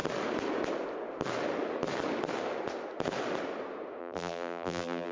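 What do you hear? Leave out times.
A consumer firework battery firing: a few pops.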